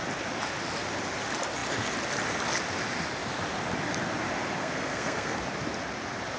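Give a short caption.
Ocean surf: a steady wash of small waves and water moving around.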